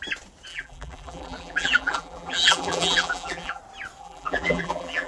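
Young chickens peeping and squawking in short, high calls, with wings flapping and a rustle in the middle as a bird is caught and handled.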